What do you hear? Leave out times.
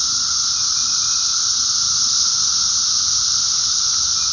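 Chorus of Brood X 17-year periodical cicadas (Magicicada): a steady, loud, high buzzing drone over a lower steady hum.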